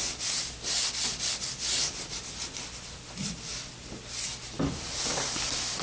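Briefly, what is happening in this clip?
Watercolour brush rubbing and dabbing across Arches 140 lb watercolour paper in quick short strokes.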